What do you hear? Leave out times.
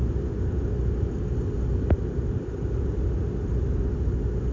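Jet airliner engines heard across an airfield as a steady low rumble.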